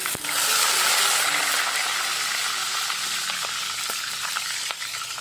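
Hot oil in an aluminium wok sizzling loudly as chopped garlic and chillies are tipped in and fried, with a slotted metal spatula stirring and ticking against the pan. The sizzle flares up just after the start and dies down near the end.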